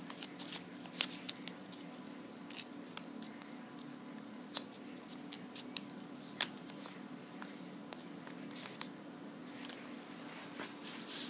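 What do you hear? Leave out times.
Sticky-note paper being folded, creased and slotted together by hand.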